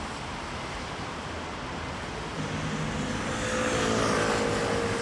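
Street traffic on a wet road, a steady hiss of tyres and engines, with one vehicle passing close and growing loudest about four seconds in.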